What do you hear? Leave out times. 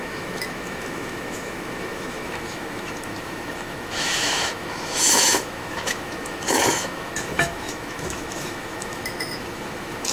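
Close-up eating sounds: a person chewing and biting food, with scattered sharp clicks of chopsticks and a spoon against a plate and a pot.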